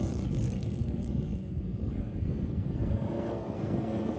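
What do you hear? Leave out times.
Classic car engines running and driving past, their pitch rising and falling as they accelerate and pass.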